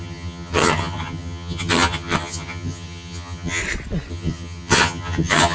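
Walnuts dropped into a plastic bucket: several sharp knocks and clacks at uneven intervals, the loudest about one, two, five and five and a half seconds in.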